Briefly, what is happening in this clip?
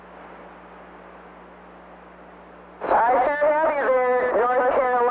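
CB radio receiver hissing with static and a faint hum.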